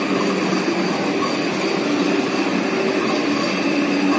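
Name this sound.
train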